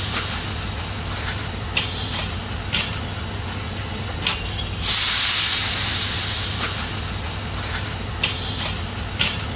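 Karakoram Express passenger coaches rolling past at departure speed: a steady low rumble with pairs of sharp clacks as the wheels cross rail joints. Two bursts of hiss come about six seconds apart, near the start and midway.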